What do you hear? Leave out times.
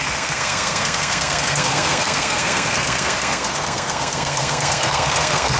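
Lego toy electric trains running on plastic track.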